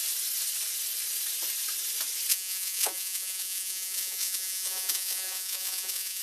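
Bacon-wrapped steak frying in a small cast iron skillet: a steady sizzle, with a few faint clicks about one and a half and two and a half seconds in.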